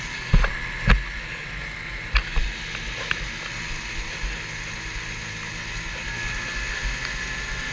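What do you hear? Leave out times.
Snowmobile engine running steadily while riding along a trail, with occasional short sharp knocks.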